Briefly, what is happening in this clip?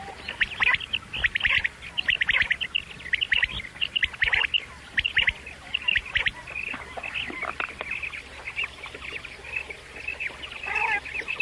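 Recorded quail calls played as a hunting lure.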